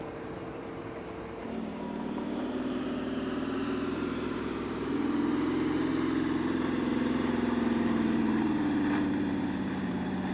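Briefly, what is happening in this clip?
Mercedes-Benz G500's 4.0-litre V8 petrol engine working under load as the SUV crawls up a steep ramp, its pitch rising and falling with the throttle.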